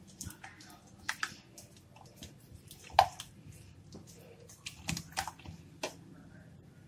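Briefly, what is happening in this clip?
Silicone spatula stirring a thick, creamy mixture in a glass bowl: scattered faint clicks and scrapes of the utensil against the glass.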